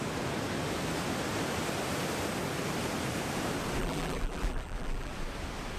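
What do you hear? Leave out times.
Lake Superior surf breaking along the shore as a steady wash of waves.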